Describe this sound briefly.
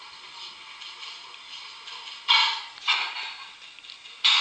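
Barbell with plates landing on a weightlifting platform on a failed attempt.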